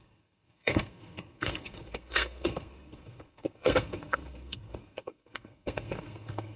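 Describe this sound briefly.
A spoon scraping and knocking inside a glass blender jar as thick cocoyam paste is turned over. It comes as a scatter of short clicks and taps at uneven intervals, with the blender motor off.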